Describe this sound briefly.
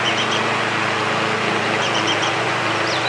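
Streamside outdoor ambience: a steady rush of flowing stream water with a low steady hum under it. Small birds chirp above it.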